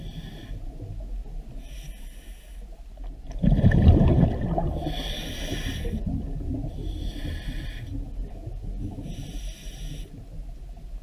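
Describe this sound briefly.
Scuba diver breathing underwater through a regulator.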